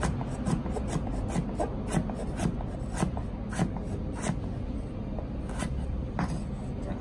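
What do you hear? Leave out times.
A vegetable peeler scrapes along a carrot in short, repeated strokes.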